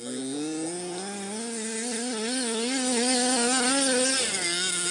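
Small two-stroke petrol engine of a 1/5-scale RC car running at high revs. Its pitch rises at the start, then wavers up and down with the throttle, and drops back to a lower note about four seconds in.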